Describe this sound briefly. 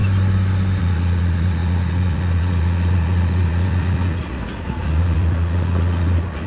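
Crawler bulldozer's diesel engine running with a steady low note that shifts several times as the load changes.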